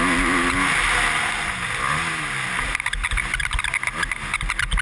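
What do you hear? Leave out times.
2013 Honda CRF250R's single-cylinder four-stroke engine, heard from the rider's helmet, revving up and falling back again and again as the rider opens and rolls off the throttle. The helmet visor squeaks over the bumps.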